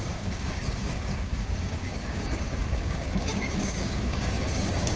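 Covered hopper cars of a freight train rolling past, a steady rumble of steel wheels on rail, with a few brief high wheel squeals about three and a half to four seconds in.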